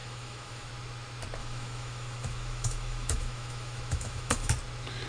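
A handful of separate keystrokes on a computer keyboard, spaced unevenly, over a steady low hum.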